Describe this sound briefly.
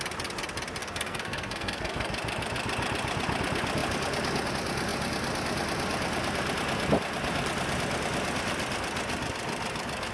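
John Deere 60's two-cylinder engine running with a pulsing beat.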